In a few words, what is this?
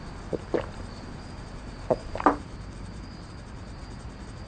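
door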